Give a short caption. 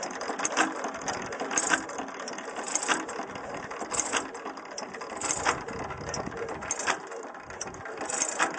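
A 12 hp Domestic Type A antique gas engine running, with a steady clatter of its valve gear and linkage.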